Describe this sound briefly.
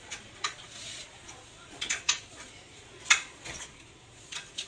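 Irregular metallic clicks and clinks of hand tools and small metal parts as fittings on a semi-electric stacker's hydraulic pump motor are worked by hand.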